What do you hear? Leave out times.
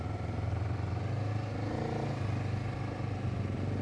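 Honda CBR250RR's parallel-twin engine running steadily while the bike creeps through traffic, under even road and wind noise.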